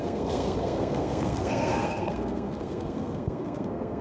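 Strong wind rumbling on the microphone over the surf of the ocean. A brief faint pitched sound comes about two seconds in, and a short low thump near the end.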